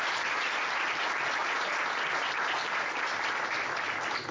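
Audience applauding: a steady round of clapping from a roomful of people, dying down at the very end.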